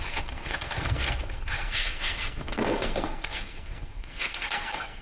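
Rustling and crinkling handling noise with a few sharp knocks, from a small box and the things in it being handled.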